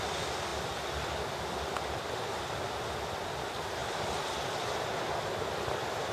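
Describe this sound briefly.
Small waves washing ashore as steady surf.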